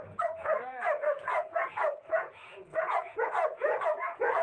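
Dog barking aggressively on a leash, in a rapid run of about four barks a second with a brief lull a little past the middle.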